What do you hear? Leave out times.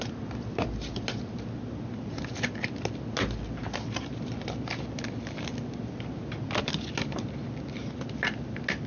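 Football trading cards handled one by one: faint, scattered sharp clicks and short rustles of card stock as the cards are slid and flipped through a stack, over a low steady hum.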